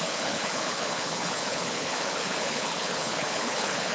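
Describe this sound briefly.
Steady rushing of a 30 m mountain waterfall, with water pouring over rock and splashing into its pool.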